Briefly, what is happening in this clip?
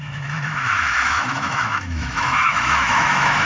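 Rally car engines revving hard as the cars take corners and pass, in three clips cut one after another. The engine pitch climbs and drops sharply with each gear change.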